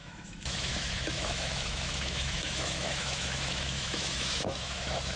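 Chicken drumstick masala, cooked without water, sizzling in a metal kadai over a wood fire while being stirred with a wooden spatula. The sizzle starts suddenly under a second in. A few light scrapes and one sharp knock of the spatula against the pan come a little before the end.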